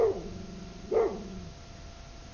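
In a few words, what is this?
animal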